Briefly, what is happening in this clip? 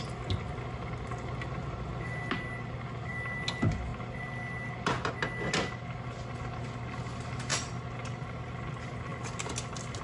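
Rice vinegar poured from a small bowl into a saucepan.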